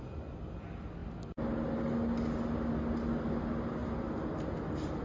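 Steady hum of ventilation and equipment in an electrical control-panel room. About a second in, the sound drops out for an instant and comes back louder, with a steady low hum tone.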